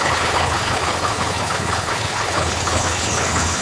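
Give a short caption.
Spring woodland ambience.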